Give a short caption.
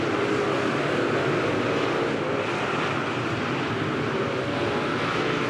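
Dirt late model race cars' V8 engines running hard around a dirt oval, a loud, steady drone.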